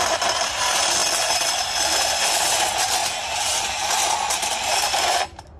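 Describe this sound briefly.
Cordless portable band saw cutting through steel strut channel.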